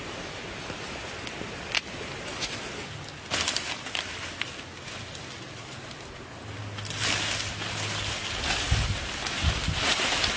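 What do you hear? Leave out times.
Leaves and twigs rustling and crackling as someone pushes through dense undergrowth, with scattered sharp snaps.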